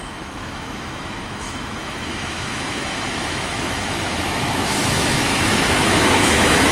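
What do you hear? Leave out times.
Class 142 Pacer diesel multiple unit pulling away from a station platform, its underfloor diesel engine running. After a cut, another Pacer approaches from a distance under a steady low hum.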